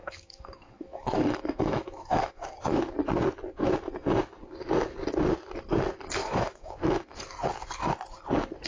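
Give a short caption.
Close-up crunching and chewing of green powder-coated ice blocks.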